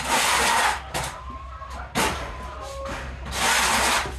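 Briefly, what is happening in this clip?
Kittens shuffling and crawling in their bedding.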